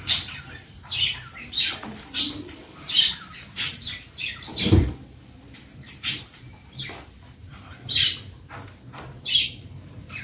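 Lightweight aluminium tripod being set up by hand: short squeaks and clicks from its telescoping legs and plastic locks, about one a second, with a low knock a little past halfway. Near the end comes a fast, steady rasping rattle as the tripod head is worked.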